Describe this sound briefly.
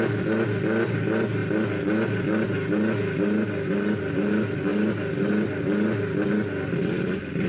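Daihatsu Taft Hiline 4x4 engine revving hard and unevenly.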